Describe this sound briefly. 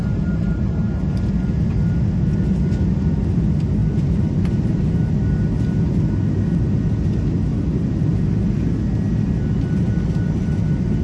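Loud, steady, deep engine and air noise inside a jet airliner's cabin as the plane moves fast along the runway.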